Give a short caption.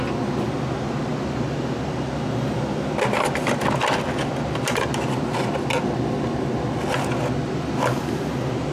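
Interior door handled by hand.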